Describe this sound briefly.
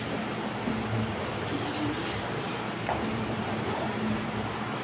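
Eggs being cracked against the rim of a stainless steel bowl.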